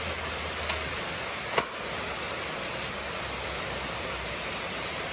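Steady rushing background noise with a low hum, and a single sharp click about one and a half seconds in.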